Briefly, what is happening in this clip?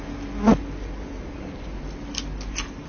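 Eating sounds of a man chewing food taken by hand.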